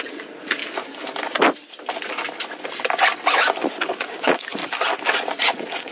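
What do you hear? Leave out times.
Blue Aristocrat hard-shell suitcase being packed and closed by hand: clothes rustling and scraping against the plastic shell.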